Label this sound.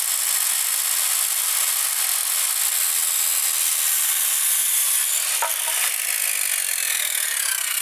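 circular saw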